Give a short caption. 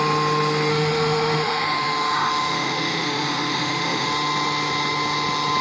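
Small engine-driven blower running steadily at a high, even speed, with a constant whine.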